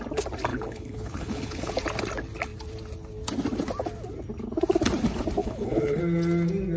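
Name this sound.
pigeons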